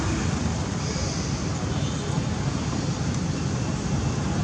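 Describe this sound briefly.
Steady outdoor background noise, a dense rumble and hiss like distant traffic, with faint voices mixed in.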